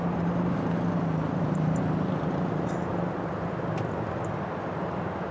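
Engines of children's small quad ATVs buzzing past over a dirt clearing, their steady hum fading out about halfway through under a continuous rushing noise. A single sharp click sounds a little after three and a half seconds in.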